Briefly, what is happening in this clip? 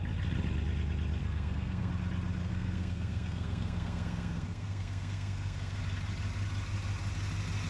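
1967 Chevrolet Impala's engine running at idle.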